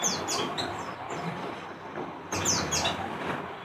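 Pleci (white-eyes) chirping: a quick run of short, high chirps that each slide downward, then another run about two and a half seconds in.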